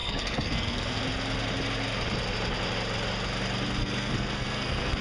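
Briggs & Stratton overhead-valve lawn mower engine on a Toro Recycler running steadily just after being pull-started on choke, now firing on its newly replaced ignition module. About two seconds in it settles to a slightly lower speed.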